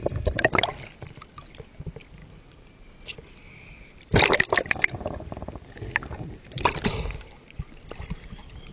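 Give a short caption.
Water splashing and sloshing around a camera at the surface as it dips in and out of the sea.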